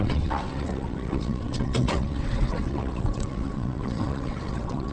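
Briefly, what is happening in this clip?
Steady wind and sea noise aboard a fishing boat, with a few sharp clicks and knocks from handling the rod, hook and fish.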